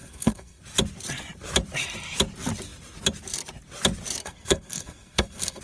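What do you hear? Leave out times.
Hand tools working the rusted 15 mm anti-roll bar link nut while its stud is counter-held so it won't spin: a string of metal clicks and scrapes.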